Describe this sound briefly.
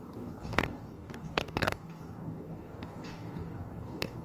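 A few light clicks and scrapes from a dog shifting against a bamboo screen.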